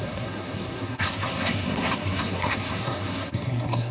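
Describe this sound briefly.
Tamarind water poured from a glass jug onto spice paste in a pot, with a few light clicks and one sharper knock late on.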